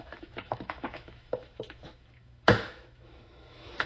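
Hands handling small kitchen items at a counter: a quick run of light taps and clicks, then one sharp knock a little over halfway through, and a few more taps near the end.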